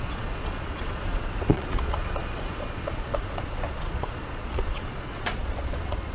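Lenovo laptop keyboard keys pressed one at a time: faint, irregular clicks as each key along the rows is typed in turn to test that they all work.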